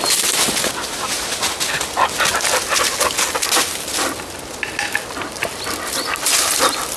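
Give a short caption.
Footsteps and rustling in dry fallen leaves, with short crackles and light knocks as wooden poles are handled.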